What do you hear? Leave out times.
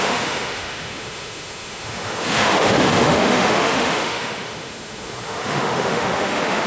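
Ocean waves breaking and washing up a shore.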